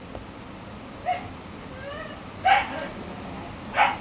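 A few short, high-pitched animal calls: one about a second in, a faint thin whine around two seconds, a louder call near three seconds, and another at the very end.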